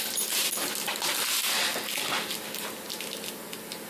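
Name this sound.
cake tray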